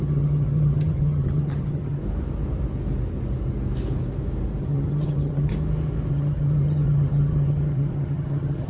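Passenger train rolling slowly into a station, heard from inside the carriage: a steady low rumble with a low hum that fades out and returns, and a few faint short high clicks.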